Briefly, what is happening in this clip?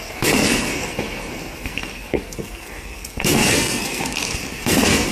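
Aerial fireworks shells bursting.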